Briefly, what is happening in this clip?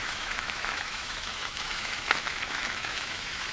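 Steady crackling hiss of dry reeds and grass rustling in the wind, with a few faint clicks.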